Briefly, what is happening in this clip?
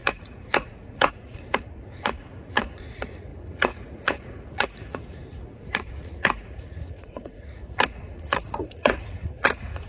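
Fixed-blade knife with a 420HC steel blade chopping into a hard piece of wood, working through a knot.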